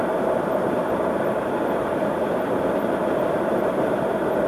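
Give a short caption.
Steady road and tyre noise of a car cruising at highway speed, heard from inside the cabin.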